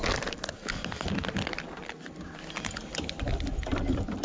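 Rustling handling noise close to the microphone: crinkling with many irregular sharp clicks and a few low thumps.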